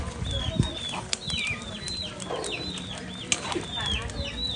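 Chickens calling: many short, high calls, each rising and falling, in quick succession, with a few sharp clicks now and then.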